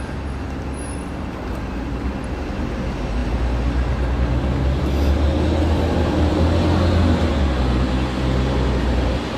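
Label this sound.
street traffic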